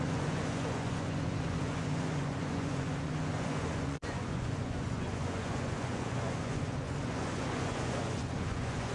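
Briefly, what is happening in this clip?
Sightseeing boat's engine running steadily with a low hum, under wind noise on the microphone and the wash of the water.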